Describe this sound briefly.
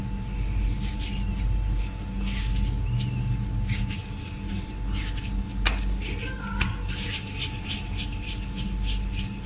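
Hands rolling pieces of soft, flour-dusted dough into balls between the palms.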